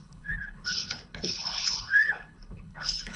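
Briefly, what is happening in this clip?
Screwdriver clicking, knocking and scraping against the plastic pump opening and rubber seal of a Corvette fuel tank as the seal is pried into place.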